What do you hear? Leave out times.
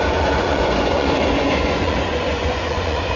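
Freight train of tank wagons rolling past on the rails: a continuous rumble of steel wheels on track.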